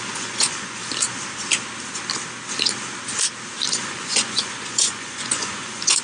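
Uno cards being dealt one at a time, each card giving a short crisp snap, about twice a second, a dozen in all.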